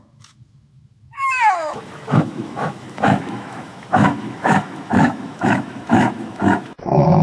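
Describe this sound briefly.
Snow leopard calling over and over.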